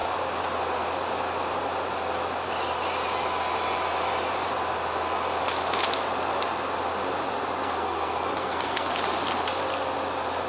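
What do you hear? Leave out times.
Logman forestry harvester running steadily under load.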